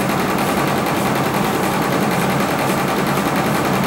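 Electric desk fan running with a steady low hum over an even hiss.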